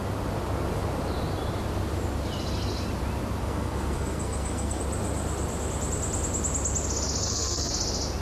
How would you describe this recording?
Le paysage sonore en sortant de la grotte de Banges, un pouillot siffleur en solo, grand corbeau, un peu de vent dans les feuillages et les bruits de la route des Bauges.